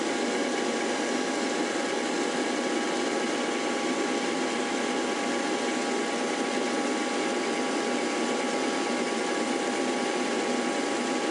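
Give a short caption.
A power tool's motor running steadily, a constant whine of several fixed pitches over a rushing noise.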